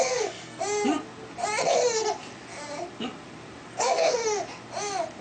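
Baby laughing in about six high-pitched bursts, each roughly half a second long, with short pauses between them.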